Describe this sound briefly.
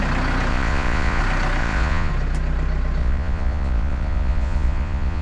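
Farm tractor's diesel engine running steadily at idle.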